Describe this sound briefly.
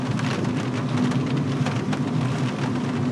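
Steady rain with many small drop hits, over the low hum of a car driving on a wet road.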